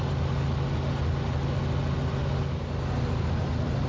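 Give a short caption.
Robinson R44 helicopter in flight, heard aboard: its main rotor and six-cylinder Lycoming piston engine running with a steady, even low hum.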